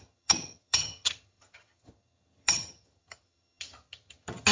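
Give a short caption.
Electric random orbital sander running and sanding paint off a green pedal-tractor part, with a steady motor hum.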